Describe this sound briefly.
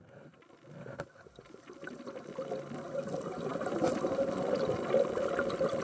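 A scuba diver's breathing heard through an underwater camera housing.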